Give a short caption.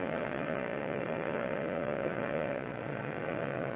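ATV engine running at a steady low speed as the quad rolls along a rocky trail.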